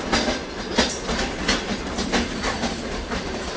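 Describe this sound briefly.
Freight train cars rolling past.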